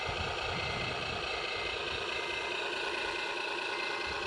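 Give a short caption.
Simulated diesel engine sound from an RC model crane's sound unit, running steadily and rising in pitch a few times as it revs. Two sharp clicks come through.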